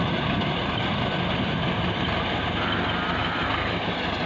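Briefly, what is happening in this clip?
Tractor engine running as it works a sorghum field with a rear-mounted cutter.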